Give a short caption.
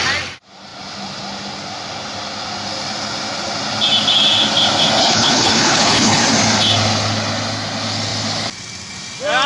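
An intercity coach passing close by on the highway.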